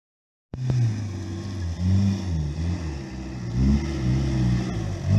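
Opel Monterey's 3.1-litre diesel engine revving up and down as the lifted off-roader crawls across rough, rutted ground; it starts abruptly about half a second in.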